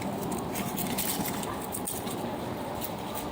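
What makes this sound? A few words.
clicks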